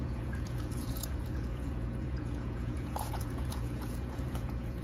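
Home's hinge-back tortoise biting and chewing strawberry: soft, scattered crunching clicks, a few of them sharper, over a steady low hum.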